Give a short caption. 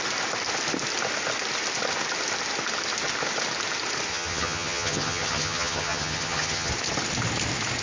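Steady rain falling, an even hiss dotted with the ticks of individual drops.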